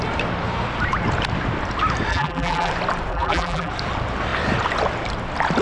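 Seawater sloshing and gurgling close to the microphone while wading in the shallows, with short bubbly chirps, most about five and a half seconds in.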